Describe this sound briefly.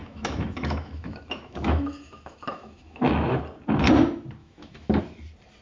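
Bench plane chamfering the edges of a pine frame piece.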